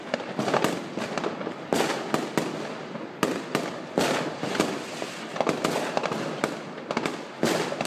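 Dense New Year's Eve barrage of aerial fireworks and firecrackers: sharp bangs and cracks several times a second over continuous crackling from many fireworks going off at once.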